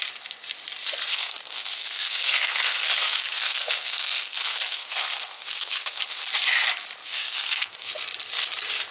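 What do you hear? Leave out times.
Thin disposable plastic gloves crinkling and rustling with many small crackles as gloved hands knead and shape cookie dough around a marshmallow.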